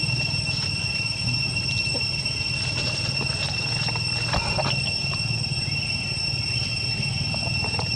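Insects chirring in a steady high-pitched drone, over a low steady rumble, with a couple of faint clicks.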